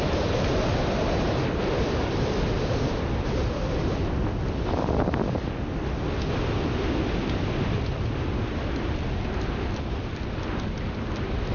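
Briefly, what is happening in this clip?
Wind buffeting the camera microphone in a steady, heavy rush.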